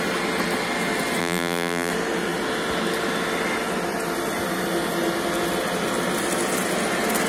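Several iRobot Roomba e5 robot vacuums running on carpet: a steady whir of their suction fans and brushes, with a faint steady hum tone underneath.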